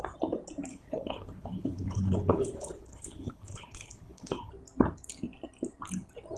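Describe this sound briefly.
Close-up eating sounds: a hand squishing and mixing rice with paneer curry on a paper plate, with chewing and many scattered short clicks and smacks.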